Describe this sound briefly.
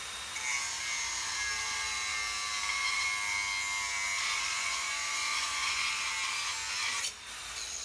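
Makita cordless 4.5-inch angle grinder with a thin 0.8 mm abrasive cut-off disc cutting through half-inch steel rebar: a loud, harsh grinding hiss over the motor's whine, whose pitch sags under the load.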